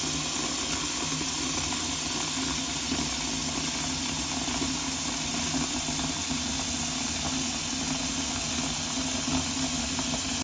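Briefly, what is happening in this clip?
Knife working on artichokes on a wooden cutting board: faint small clicks and scrapes, with three sharp cuts against the board.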